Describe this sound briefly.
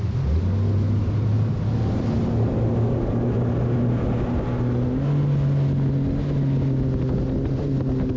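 Bass boat's outboard motor running at speed.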